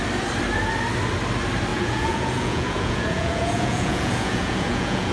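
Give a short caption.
Shanghai Metro Line 1 type 01A05 train pulling out of the station.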